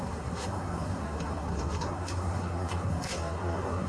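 A few short, sharp metal clicks as the carburetor and throttle linkage of a small lawn tractor engine are handled, the loudest about three seconds in, over a steady low rumble.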